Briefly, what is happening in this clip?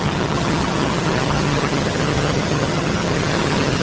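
River rapids: a fast mountain river rushing over rocks in a steady, loud rush of water.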